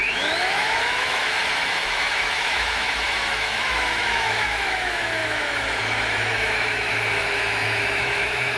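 Parkside PFMR 1600 B2 paddle mixer's motor running with no load. It spins up over about a second, holds its speed, then its whine falls gradually as the speed control is turned down, settling at the minimum speed (roughly 200 rpm) near the end.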